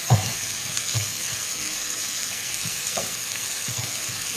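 Sausage meat and soffritto sizzling steadily in a frying pan, with short knocks of a knife on a wooden cutting board as sausage is cut into pieces; the loudest knock comes about a third of a second in.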